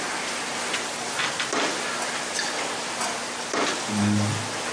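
Sharp clicks about every two seconds over quiet room tone, with a short low hum about four seconds in.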